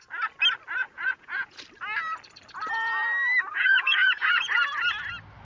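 Loud honking bird calls, a rapid run of short calls about four a second, then a busier overlapping chorus that stops about five seconds in.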